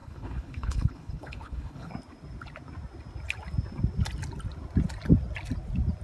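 Hooked tilapia splashing and thrashing at the water's surface as it is dragged up through waterside plants, with irregular knocks and rustling of leaves and stems.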